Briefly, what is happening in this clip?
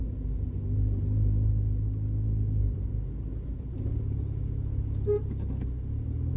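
Car engine and road rumble heard from inside the moving car's cabin.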